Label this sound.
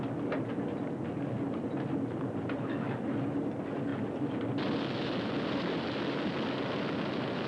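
helicopter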